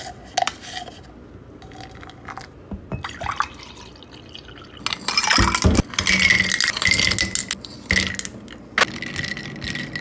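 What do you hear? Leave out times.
Ice and glass clinking in a drinking glass.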